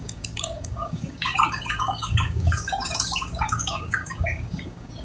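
A soaked garment being hand-scrubbed and lifted in a plastic bucket of soapy water: faint, irregular splashing and dripping of the wet fabric and water.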